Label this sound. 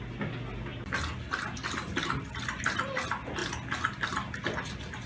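dog drinking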